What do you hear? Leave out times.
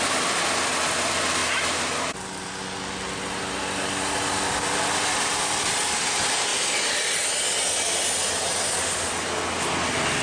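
Tour buses and a minibus driving past close by: engine and tyre noise with a steady low engine drone.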